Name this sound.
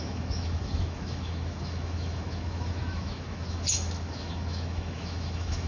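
rooster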